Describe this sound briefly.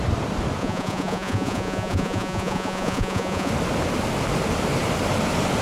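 Steady rush of a fast mountain river tumbling over rocks and small cascades: an even, unbroken noise of white water.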